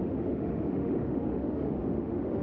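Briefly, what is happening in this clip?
Rumble of a Nagano Electric Railway 8500 series train (ex-Tokyu 8500) approaching through the tunnel toward the underground platform.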